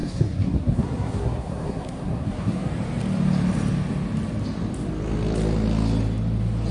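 A vehicle engine running with a low, steady drone that builds from about two and a half seconds in and holds from about four and a half seconds in, with scattered knocks and rustling before it.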